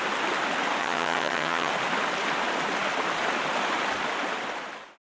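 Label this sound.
river water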